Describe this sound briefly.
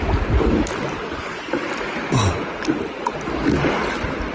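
Water sloshing and splashing around a landing net and a large fish held in shallow water, over a low wind rumble on the microphone.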